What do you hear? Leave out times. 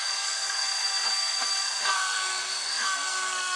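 Electric power tools in turn, each a high motor whine: a small lathe turning a wooden machete handle, its pitch sliding slowly down.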